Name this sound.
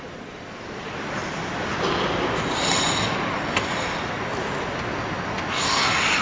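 crowd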